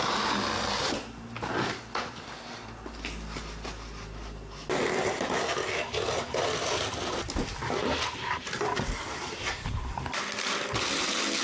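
Unboxing a cardboard shipping box: the box is shifted and handled, then from about four and a half seconds in packing tape is slit with a box cutter, the flaps are pulled open and bubble wrap rustles, in a busy run of rustles and clicks.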